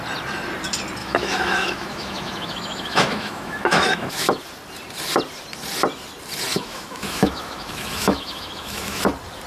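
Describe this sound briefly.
Wide-bladed kitchen knife chopping on a thick wooden cutting board.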